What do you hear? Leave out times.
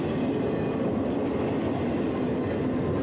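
Empty intermodal flatcars and well cars of a freight train rolling past at speed: a steady rumble with the clatter of wheels over the rails.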